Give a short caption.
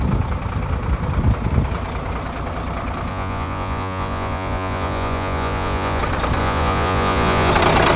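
Sinotruk HOWO 375 dump truck's diesel engine idling steadily.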